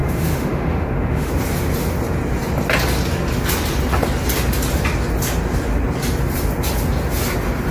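Electric potter's wheel running with a steady low hum while wet clay turns on it. A few sharp clicks come about two and a half and four seconds in.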